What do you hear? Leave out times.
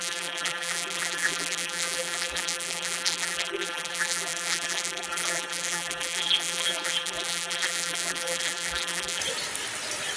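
Steady rain falling on foliage and wet ground: a faint, even hiss.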